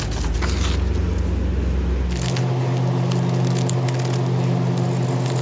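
Clear plastic wrap and a paper doily handled over slime on a cardboard cake board: a few soft crinkles and rustles, the sharpest one near the end, over a steady low hum.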